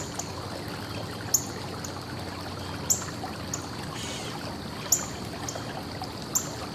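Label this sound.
bolts and nuts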